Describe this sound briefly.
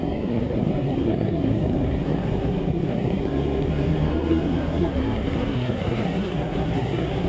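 Go-kart engine heard close up from the kart, running hard on a lap: its pitch climbs as it accelerates out of each corner and drops back as the driver lifts for the next, again and again.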